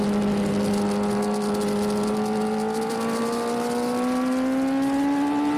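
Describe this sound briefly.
Kawasaki ZX-10R's inline-four engine heard from on board.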